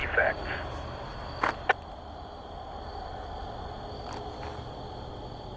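A railroad defect detector's automated voice over a scanner radio ends about half a second in, followed by two short clicks near two seconds. A steady high-pitched insect drone and faint radio hiss carry on underneath.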